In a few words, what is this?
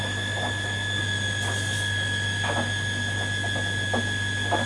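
washing machine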